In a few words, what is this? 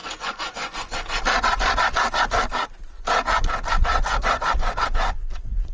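knife on wood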